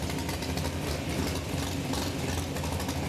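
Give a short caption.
A 427 cubic-inch small-block Chevy V8 with a mechanical roller cam and Holley carburettor running on an engine run stand at a steady idle, with no revving.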